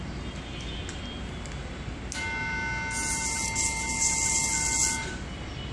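A steady low background rumble, and a little over two seconds in a sustained horn-like tone of several steady pitches that holds for about three seconds, then stops.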